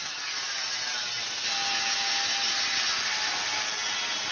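Angle grinder with a cutting wheel working through a steel lawnmower deck: a steady hissing whine that gets louder about one and a half seconds in as the wheel bites into the metal.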